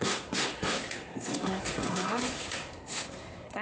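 Sanding sponge rubbed in quick, short rasping strokes along the edge of a paper-covered wooden drawer front, taking off the overhanging decoupage paper; the strokes are densest in the first second. A voice murmurs briefly midway.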